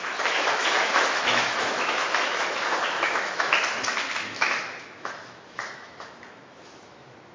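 Audience applauding. It swells about half a second in, holds, then dies away to a few scattered claps by about five and a half seconds in.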